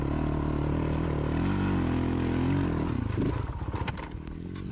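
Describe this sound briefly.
Honda CRF450L dual-sport motorcycle's single-cylinder engine running under load on a rocky dirt climb.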